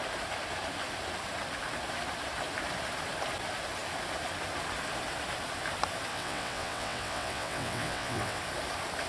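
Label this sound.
ambient hiss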